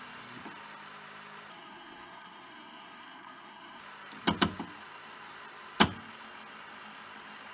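Prusa SL1S resin printer's tilt mechanism running with a steady hum, broken by a quick cluster of loud knocks about four and a half seconds in and one more sharp knock about a second and a half later: the abnormal noise this printer makes on some prints.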